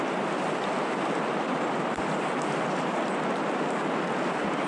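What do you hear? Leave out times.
Stream water rushing steadily over a shallow, stony riffle.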